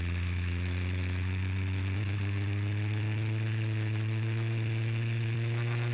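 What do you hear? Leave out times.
IAME Leopard 125cc two-stroke kart engine heard onboard, running at low revs among other karts' engines.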